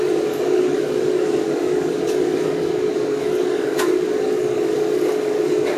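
A steady mechanical hum held at one pitch, with a few faint clicks about every two seconds.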